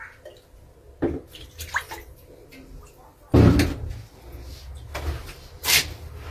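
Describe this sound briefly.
Kitchen handling noises.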